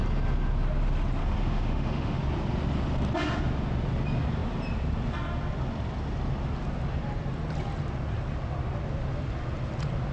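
A vehicle horn toots once, briefly, about three seconds in, over a steady low rumble.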